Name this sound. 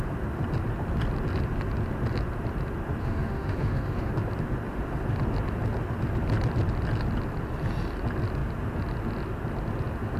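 car interior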